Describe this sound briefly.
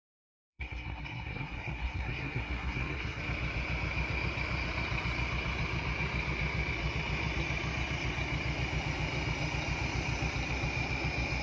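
A small engine pulling a miniature railroad train runs steadily with a fast, even beat as the train rolls along.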